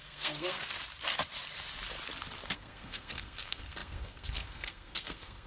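Hand hoes chopping into stony soil: irregular sharp knocks and scrapes of the blades striking earth and stones.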